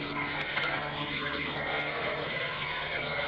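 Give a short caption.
Steady in-cabin drone of a car driving at speed, a low engine hum under constant road and wind noise, picked up by a dashcam microphone behind the windscreen.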